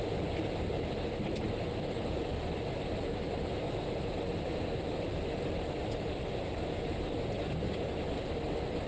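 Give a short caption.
Steady, even cockpit noise on the flight deck of an Airbus A330-300 in descent: airflow and jet engine sound, mostly low in pitch.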